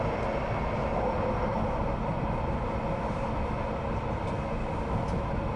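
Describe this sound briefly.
Duewag/Kiepe B80D Stadtbahn light-rail car running between stops, heard from inside: a steady rumble of wheels on rail with a faint steady hum.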